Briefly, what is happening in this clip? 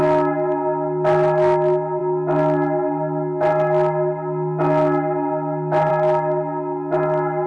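Large church bell ringing at close range, very loud.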